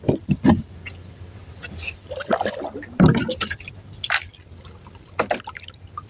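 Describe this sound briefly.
Snakehead fish being taken from a trap and handled in a small boat.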